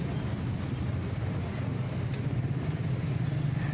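Small sport motorcycle engines running with a steady low rumble as riders move off slowly.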